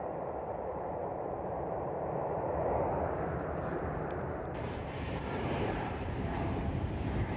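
Jet airliner engines heard as a steady rushing noise that swells a little past the middle, then turns brighter and hissier in the second half.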